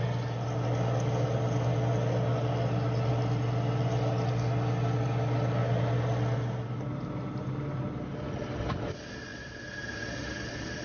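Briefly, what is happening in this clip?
Metal lathe running while a boring bar cuts the through bore in a cast Zamak (ZA-12) hand wheel.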